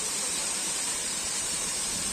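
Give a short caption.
Waterfall pouring onto rocks and splashing into a pool: an even, unbroken rush of falling water.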